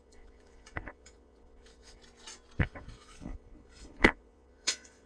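Steel knife and fork clinking and scraping on a ceramic plate while slicing through a boiled chicken roll. There are a few sharp clinks, the loudest about two-thirds of the way through, with rasping cuts between them, over a faint steady hum.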